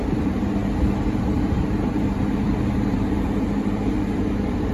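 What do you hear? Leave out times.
Steady engine drone and rumble of a convoy of CSX track maintenance machines rolling across a steel truss bridge.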